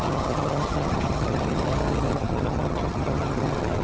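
Wind rushing over the microphone on a moving KTM 390 Adventure motorcycle, with its single-cylinder engine running steadily underneath at cruising speed.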